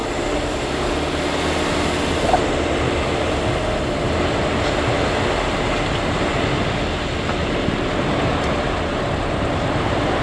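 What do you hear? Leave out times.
A car driving on a dirt road: steady engine and tyre noise, with a few small knocks.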